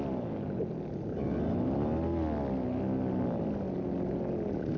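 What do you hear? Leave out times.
Two-stroke paramotor engine and propeller running under power on the landing approach.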